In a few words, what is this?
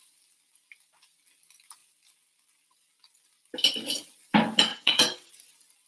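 dishes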